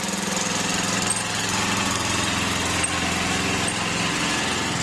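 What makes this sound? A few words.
lawn tractor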